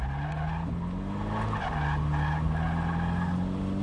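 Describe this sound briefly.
A car's engine revving up and down repeatedly as it is driven hard.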